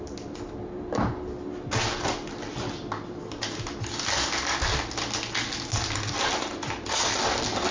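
Clear plastic wrapper of a pack of baseball cards being pulled open by hand: a sharp click about a second in, then a run of crackly crinkling that is loudest in the second half.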